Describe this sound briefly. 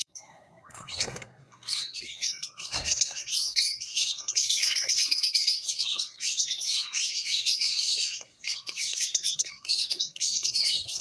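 A flock of caged African lovebirds chattering with rapid, high-pitched chirps in overlapping bursts, with a few sharp knocks along the way.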